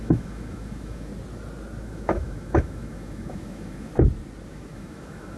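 Driver's sun visor of a 2015 Lexus LX 570 being handled and folded up: four sharp knocks and clicks, the loudest about three and a half seconds in as the visor goes up against the roof lining.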